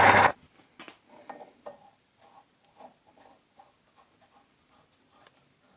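A short loud burst of lathe cutting noise that stops about half a second in, then faint scattered clicks and light scraping as a keyless drill chuck is screwed by hand onto the freshly cut thread of the arbor to test the fit.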